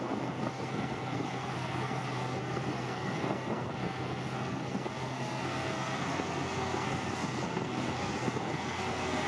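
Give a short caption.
Hitachi Zaxis 520 hydraulic excavator's diesel engine running under load, a steady heavy drone with a constant low hum, as the machine digs and swings to load a dump truck.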